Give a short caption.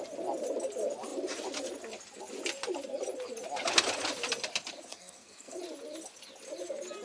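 Several domestic pigeons cooing continuously in a small enclosed loft.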